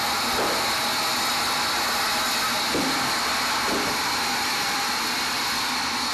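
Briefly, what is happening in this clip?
Large sawmill band saw running steadily and loudly as small teak logs are fed through it, with a constant high whine over the machine noise.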